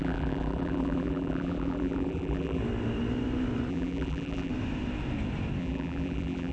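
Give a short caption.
Enduro dirt bike engine running and revving.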